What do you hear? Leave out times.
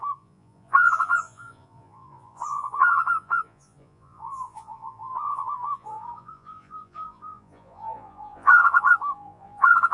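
Zebra dove (perkutut) cooing.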